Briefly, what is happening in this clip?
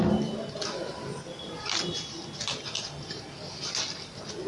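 Green craft paper rustling and crinkling as it is handled and fitted onto a paper flower stem.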